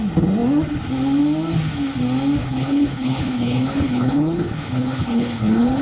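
Nissan 350Z's V6 engine held at high revs during a burnout, its pitch rising and falling over and over as the rear tyres spin and smoke.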